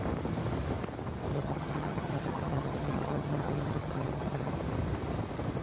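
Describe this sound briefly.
Speedboat motor running steadily under way, mixed with wind buffeting the microphone.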